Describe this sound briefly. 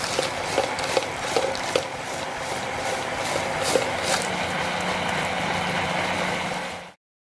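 Small metal Remington typewriter parts and granular tumbling media churning and rattling inside a plastic jar turned by a cordless drill, with frequent sharp clinks of metal and a steady motor hum underneath.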